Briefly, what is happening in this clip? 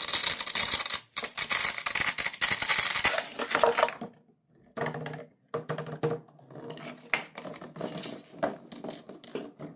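Glass marbles rolling and clattering along corrugated-cardboard marble-run tracks.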